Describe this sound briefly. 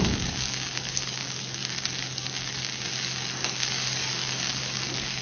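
Butter sizzling on a hot non-stick tava under bread pizzas cooking on low flame: a steady hiss that slowly grows quieter, with a few soft handling thumps.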